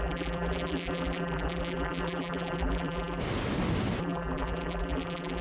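Steady rush of a heavy monsoon rainstorm with wind, and a low rumble swelling about four seconds in.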